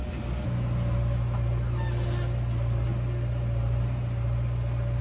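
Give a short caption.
JCB 3DX backhoe loader's diesel engine running under load, heard from inside the operator's cab, with a wavering high whine over the low drone.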